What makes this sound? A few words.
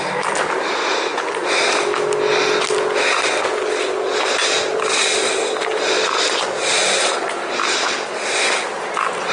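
footsteps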